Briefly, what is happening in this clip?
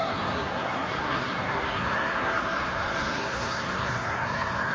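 Steady outdoor background noise with scattered short bird chirps.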